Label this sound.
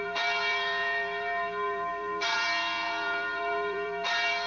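church bell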